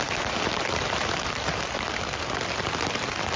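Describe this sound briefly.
Steady rain falling on a tent, heard from inside: an even hiss with many separate drop hits on the fabric.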